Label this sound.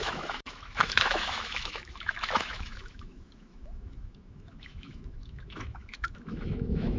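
fish splash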